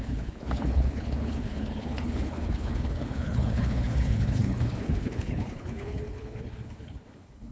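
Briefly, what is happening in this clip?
Cars rolling by at low speed with their engines running.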